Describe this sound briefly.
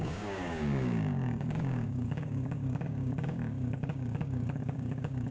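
Tuned 200 cc bebek (underbone) drag bike's single-cylinder four-stroke engine with a racing exhaust, running loud at a steady rev.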